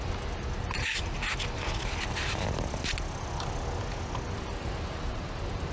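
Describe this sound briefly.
A few scattered clicks and scrapes of a hand tool turning the bar-end weight bolt on a motorcycle handlebar, over a steady low background rumble.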